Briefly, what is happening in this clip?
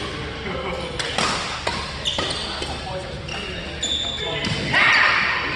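Badminton rally in a large hall: racket strings hitting the shuttlecock in short sharp cracks at irregular intervals, mixed with footsteps on the court floor, with a roomy echo.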